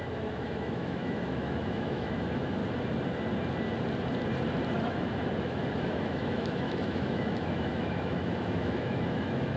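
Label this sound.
engine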